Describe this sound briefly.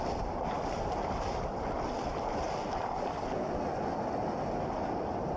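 Small surf waves washing over the sand and foam sliding around the angler's feet: a steady, even rushing of shallow water.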